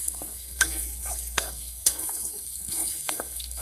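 Sliced onions and ginger-garlic sizzling in hot oil in a kadhai, stirred with a spatula that scrapes and clicks against the pan a few times.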